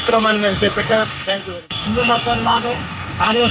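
A man speaking over steady road-traffic noise. The sound drops out abruptly for an instant about two seconds in.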